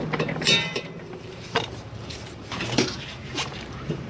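A breaker bar and socket clinking against the steel brake caliper bracket bolts. There are a few sharp metallic clinks, the loudest about two-thirds of a second in, at three seconds and near the end, and the first and last ring briefly.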